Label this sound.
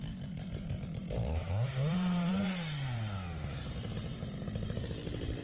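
chainsaw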